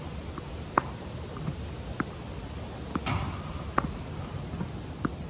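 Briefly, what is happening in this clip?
Tennis balls struck with a racket and bouncing on a hard court during ball-machine practice.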